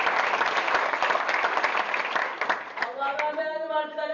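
Audience applause, dense clapping that thins out and dies away about three seconds in, when a voice starts speaking.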